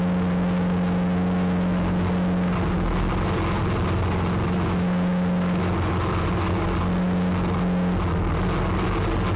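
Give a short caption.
Engine of a small snow-plowing vehicle running steadily under load, very loud and close to the microphone.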